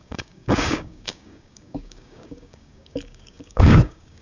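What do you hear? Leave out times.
Two hard puffs of breath blown at a candle straight into a close microphone.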